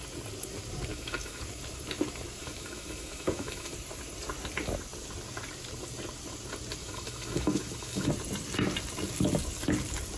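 Cumin seeds, cardamom and cinnamon tempering in hot oil in a frying pan: a low sizzle with scattered small crackles, and a cluster of sharper, louder clicks about seven and a half to nine and a half seconds in.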